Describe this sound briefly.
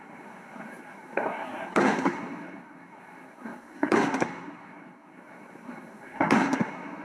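Aerial firework shells, peony type, bursting in the sky.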